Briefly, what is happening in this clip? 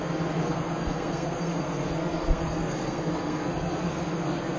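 Honey bees at a hive entrance buzzing.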